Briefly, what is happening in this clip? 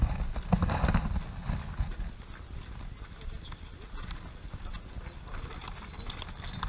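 Running shoes tapping on a tarmac road as a group of marathon runners jogs past: many overlapping, irregular footfalls.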